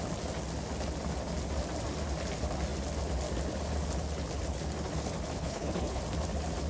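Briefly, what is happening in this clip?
A fishing boat's engine running steadily, with a constant rush of water spray and sea around the hull.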